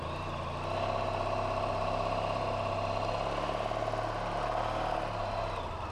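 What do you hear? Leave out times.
Honda VFR1200X Crosstourer's V4 engine running steadily as the motorcycle is ridden along, its pitch rising and falling a little several times.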